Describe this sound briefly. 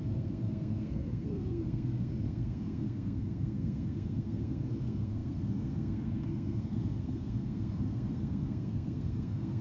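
Cabin noise inside a Boeing 777-300ER in climb, from a window seat over the wing: a steady low rumble of its GE90 engines and airflow.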